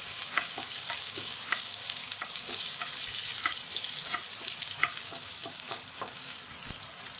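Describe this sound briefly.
Cumin seeds, asafoetida and chopped green chillies sizzling in ghee in a nonstick frying pan: a tadka being tempered. A steady sizzle with scattered crackles and pops, stirred with a wooden spatula.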